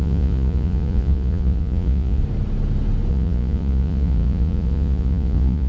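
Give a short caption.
BMW Glas 3000 GT's V8 engine running steadily under way, heard from inside the cabin together with road and tyre rumble.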